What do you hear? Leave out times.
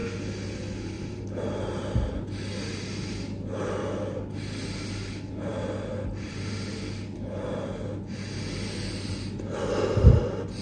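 A person doing a round of pranayama breathing.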